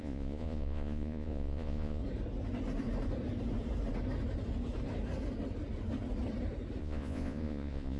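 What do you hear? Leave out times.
Loaded double-stack intermodal well cars of a freight train rolling past, a steady low rumble with the wheels clicking over the rail joints.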